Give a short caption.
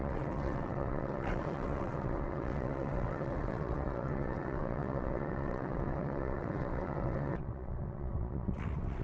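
Boat motor running steadily, with wind on the phone microphone.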